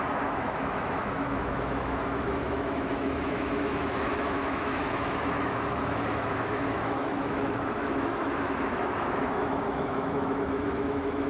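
F-15 fighter jet's engines on final approach: a steady jet drone with two low humming tones running under it.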